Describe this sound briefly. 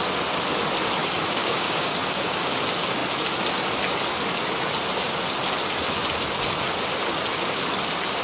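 Steady rain falling and pattering on hard surfaces: an even, unbroken hiss flecked with the fine ticks of individual drops.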